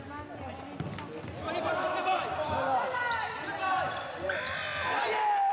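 Futsal ball being kicked and bouncing on the wooden floor of a sports hall, with players shouting. Near the end a steady buzzer tone sounds for just over a second as the game clock reaches zero.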